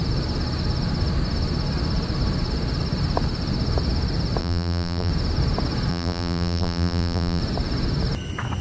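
Crickets trilling steadily in a night ambience over a low hum, with a few faint soft ticks; the trilling cuts off suddenly near the end.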